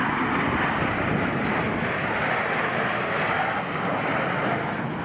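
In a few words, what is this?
jet aircraft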